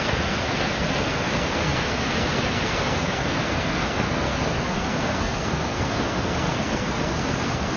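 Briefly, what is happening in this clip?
Steady rushing of a waterfall, an even roar of water with no other sounds.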